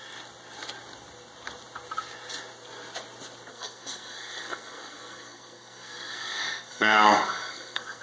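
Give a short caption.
A brown glass half-gallon jug being swirled and handled to dissolve honey in hot apple-juice wort: faint liquid sloshing with small clicks.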